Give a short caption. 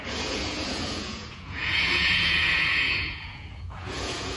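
A woman's breathing during a yoga flow through chaturanga into downward-facing dog.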